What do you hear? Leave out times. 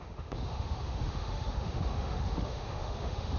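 Wind buffeting the microphone with low, gusty road and vehicle noise, recorded while moving along a road.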